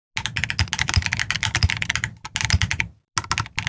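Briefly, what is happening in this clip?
Typing on a mechanical keyboard with lubed Gazzew Boba LT switches, Cerakey ceramic keycaps, a POM plate and a resin case, a very deep, marbly thock. Fast, steady keystrokes.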